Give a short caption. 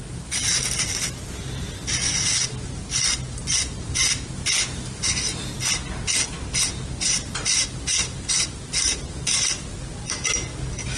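Old rusty hand grease gun's end cap and T-handle being twisted open.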